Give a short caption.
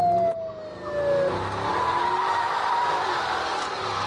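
Cars spinning donuts on asphalt.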